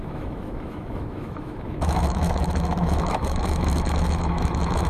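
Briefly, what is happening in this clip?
Wind buffeting the camera's microphone over the rolling noise of a 1992 Trek 820 rigid-fork mountain bike riding a dirt and gravel trail on knobby Schwalbe Black Jack tyres.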